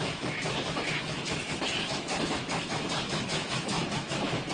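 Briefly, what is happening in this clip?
Steam train chugging along, heard from a carriage doorway: a rapid, even beat with the clatter of the running train.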